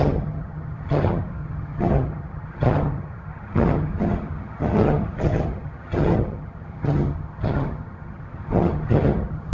Criquebeuf-sur-Seine, France - Highway bridge
An highway bridge is making horrible noises with the above trafic of cars and lorries.